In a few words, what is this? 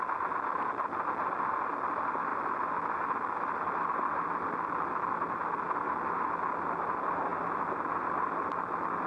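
underwater noise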